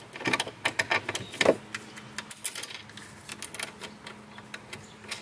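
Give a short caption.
Irregular small metallic clicks and rattles of a battery cable lug and terminal nut being handled and fitted onto a battery post, with a few longer scraping sounds among them.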